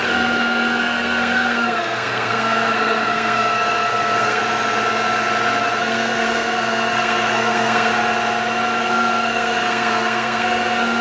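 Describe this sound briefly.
Bucket truck's engine running with the PTO engaged, driving the hydraulic pump as the aerial boom is raised.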